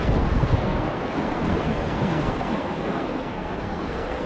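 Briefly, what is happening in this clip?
Small waves washing and sloshing among granite jetty boulders, a steady rushing surf.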